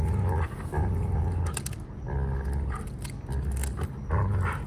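Two Doberman pinschers growling in repeated low bursts while tugging on a stick between them: play growling in a tug-of-war.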